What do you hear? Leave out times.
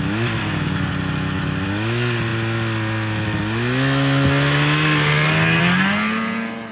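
Engine revving in about five quick blips.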